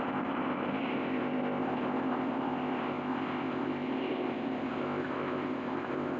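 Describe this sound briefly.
U.S. Coast Guard MH-60 Jayhawk helicopter hovering close overhead, its rotor and twin turbine engines running loud and steady with a constant engine tone.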